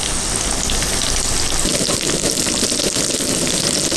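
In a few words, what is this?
frying food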